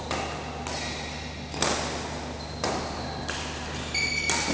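Badminton racquets striking a shuttlecock during rallies: about four sharp hits a second or so apart, echoing in a large hall.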